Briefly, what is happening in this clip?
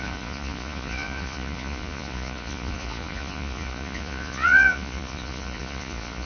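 A house cat meowing: two short, faint meows.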